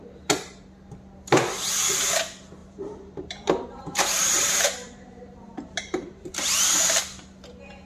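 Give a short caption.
Cordless drill/driver backing out the fasteners on a Kärcher WD6 Premium vacuum's motor head.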